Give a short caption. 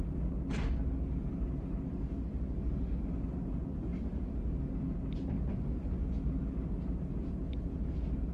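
Diesel railcar engine idling steadily at a standstill, a low even hum.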